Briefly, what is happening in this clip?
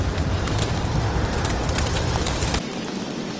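Steady hiss of heavy snowfall, with faint scattered ticks of flakes landing.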